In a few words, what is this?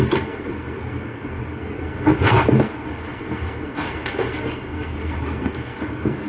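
handling noise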